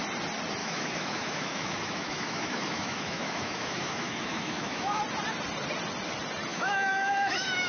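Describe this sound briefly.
Small waterfall pouring over rock into a shallow pool and crashing onto people standing under it: a steady, unbroken rushing of water.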